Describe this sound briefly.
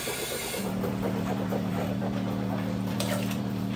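Water swished around in a man's mouth and spat into a sink, a gentle rinse kept in the mouth without gargling.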